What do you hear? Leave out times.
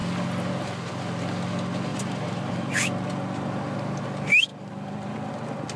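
Golf cart motor running steadily as the cart drives across a field.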